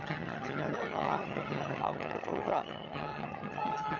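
Voices talking and calling out, several overlapping at once.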